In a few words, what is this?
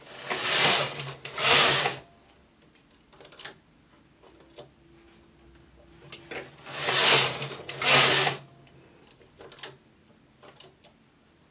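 knitting machine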